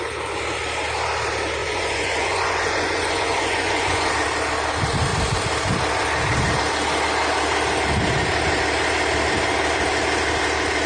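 Fire engine idling: a steady low engine hum, with a few low bumps around the middle.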